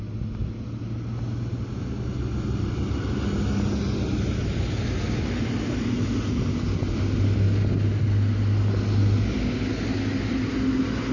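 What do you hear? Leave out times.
Alstom Coradia LINT diesel multiple unit passing close by.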